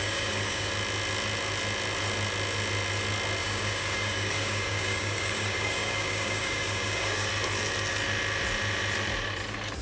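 Small bench lathe cutting a spinning gold bangle: a steady high-pitched cutting whine over the motor's low hum. The whine stops near the end while the motor keeps running.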